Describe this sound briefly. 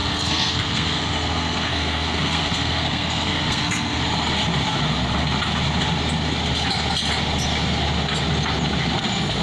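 Crawler bulldozer's diesel engine running steadily under load as its blade pushes rock and soil.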